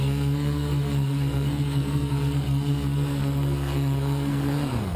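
Quadcopter's electric motors and propellers, heard up close from the onboard camera, running with a loud steady hum. Near the end the pitch falls quickly and the sound drops away as the throttle is cut for landing.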